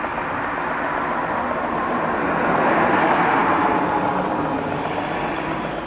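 A vehicle passing by, swelling to its loudest about halfway through and fading away near the end.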